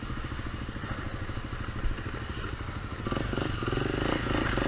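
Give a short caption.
Small trail-bike motorcycle engine running steadily under way.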